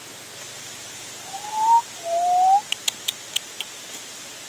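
Two short whistled notes, each rising in pitch, one right after the other about one and a half seconds in, followed by a few faint sharp ticks over a steady background hiss.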